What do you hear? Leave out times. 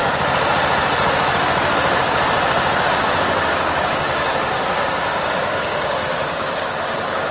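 Single-cylinder diesel engine of a 12 HP power tiller running.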